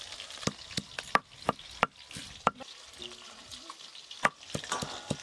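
Fish frying in oil in a wok over a wood fire, a steady sizzle, with about a dozen sharp, irregular snaps and pops through it.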